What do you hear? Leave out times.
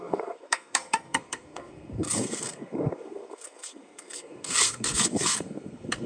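Steel mason's trowel working wet mortar on a mortar board and concrete blocks: a series of short scrapes.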